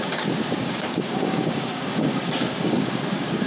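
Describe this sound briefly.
Scattered clicks and light metallic clinks of tools and parts being handled, over a steady low background hum.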